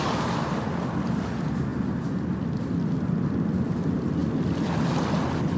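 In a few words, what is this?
noise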